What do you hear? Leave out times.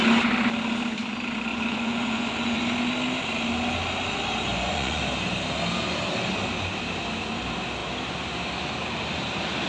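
Articulated Irisbus Iveco Citelis city bus idling at a stop with a steady engine hum.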